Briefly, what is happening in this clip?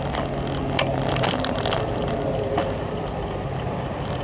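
Bicycle rolling over brick pavers and pavement, with irregular rattles, clicks and knocks from the bike and its camera mount over steady tyre and wind noise.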